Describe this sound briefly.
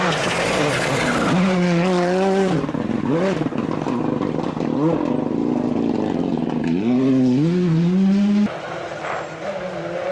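Rally car engines at full throttle on a gravel stage, the engine note climbing and stepping down with each gear change.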